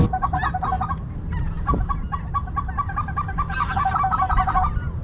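Snow geese calling: a quick, even series of short, high goose calls, denser through the middle.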